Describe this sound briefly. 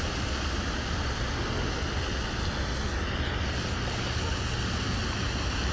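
Wind rumbling on the microphone, with a steady high hiss over it.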